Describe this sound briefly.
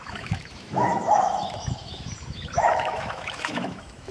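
Touring canoe paddle strokes in floodwater.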